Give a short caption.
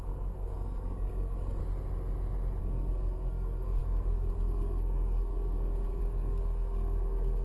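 Car driving on a paved road.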